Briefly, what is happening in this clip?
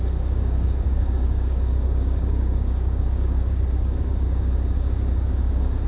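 Road noise of a camper van driving at highway speed, heard from inside the cab: a steady low drone of engine and tyres.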